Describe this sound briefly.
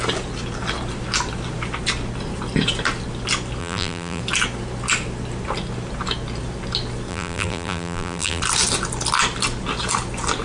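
Close-miked chewing of a mouthful of bacon cheeseburger.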